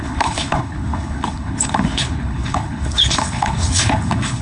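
Rubber handball in a one-wall handball rally: a quick series of sharp smacks as the ball is hit with gloved hands, strikes the wall and bounces on the concrete court. The loudest two come about half a second in.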